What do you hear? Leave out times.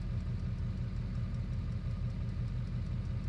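Vehicle engine idling with a steady low rumble.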